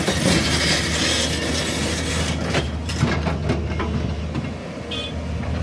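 JCB NXT 215LC tracked excavator working: its diesel engine runs steadily under load while the bucket scrapes through soil and rock, with rocks knocking and clattering, most sharply around two and a half to three and a half seconds in.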